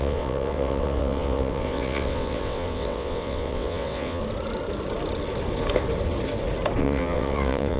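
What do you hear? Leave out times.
Steady low rumble of wind on a GoPro microphone mixed with tyre and road noise from a road bike rolling over asphalt, with a few faint ticks.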